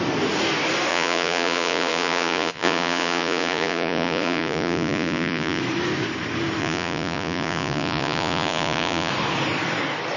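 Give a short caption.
A pack of dirt late model race cars with V8 engines running hard at speed together, a loud, continuous, dense engine noise whose pitch wavers as the cars lift and get back on the throttle.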